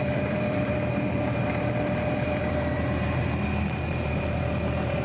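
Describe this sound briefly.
A helicopter in flight heard from inside its cabin: a loud, steady drone of rotor and engine with a few thin, steady whines above it.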